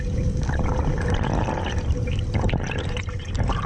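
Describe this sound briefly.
Underwater sound through an action camera's waterproof housing: a low water rumble with scattered clicks and knocks.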